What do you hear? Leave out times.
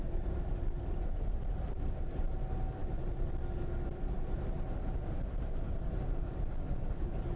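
A semi truck's engine and road noise heard inside the cab while cruising at highway speed.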